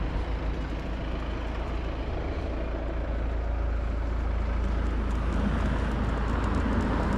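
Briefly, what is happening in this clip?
Road traffic.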